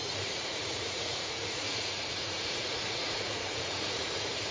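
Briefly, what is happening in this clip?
MQ-8B Fire Scout unmanned helicopter's Rolls-Royce turboshaft engine running on the flight deck with a steady jet-like rush and high whine.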